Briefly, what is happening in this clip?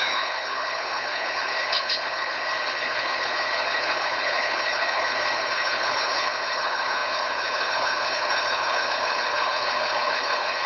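HO-scale model diesel locomotives, a BNSF GP50 and GP38-2, running with their train: a steady mechanical drone with whining tones.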